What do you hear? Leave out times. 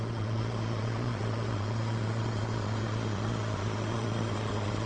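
A John Deere 700J crawler dozer's diesel engine runs steadily as the machine pushes dirt.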